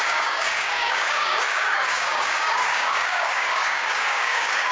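Live audience applauding, a dense, steady patter of many hands clapping.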